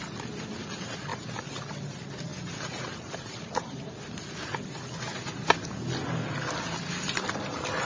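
Hands crumbling a lump of dry, gritty red dirt into a basin of muddy water: soft gritty crunching and pattering of falling soil, with a few sharp cracks as pieces break. Near the end it turns to squelching and sloshing as the hands work the wet mud under the water.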